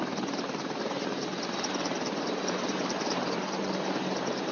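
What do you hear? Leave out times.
Several military attack helicopters running together as they lift off and hover low: a steady, loud rotor chop over their turbine engine noise.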